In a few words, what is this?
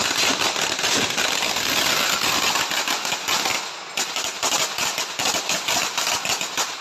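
firecrackers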